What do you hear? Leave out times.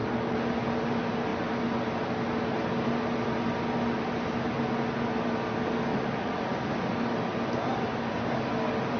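Steady hum of the coastal ship's engines and machinery, holding a few constant tones.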